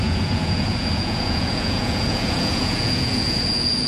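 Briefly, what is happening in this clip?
An EN57 electric multiple unit rumbling as it pulls into the station, with a thin steady whine.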